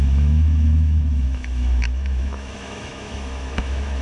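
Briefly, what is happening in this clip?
Polaris personal watercraft running fast across the water, its engine note swelling a couple of times, under heavy wind buffeting on the microphone and the hiss and slap of spray.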